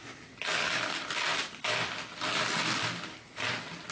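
Sand sprinkled by hand over a glass jar, grains pattering onto the jar and a tray in a run of short rustling pours, each about half a second long.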